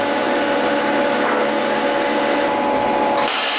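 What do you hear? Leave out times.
TIG welding a small stainless steel pipe fitting: a steady hiss and hum from the arc and welder.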